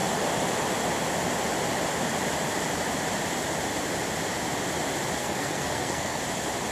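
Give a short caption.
Steady rush of a small waterfall and stream cascading over mossy rocks.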